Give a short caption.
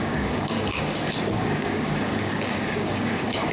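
Eating rice and curry by hand from a steel plate: fingers squishing and mixing the wet rice.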